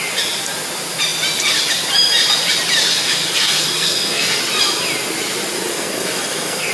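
Birds chirping over a steady, high insect drone, with a busy flurry of chirps from about one to four seconds in and a few short downward-sliding calls.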